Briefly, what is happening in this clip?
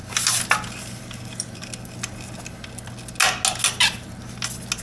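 Metal clinks and knocks as the Yamaha MT-10's stock muffler and Leo Vince mid-pipe are shifted and lined up for a mounting bolt.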